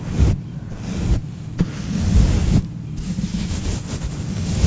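A fluffy makeup brush sweeping over a microphone's metal mesh grille, heard close up as a series of uneven brushing strokes with a low rumble.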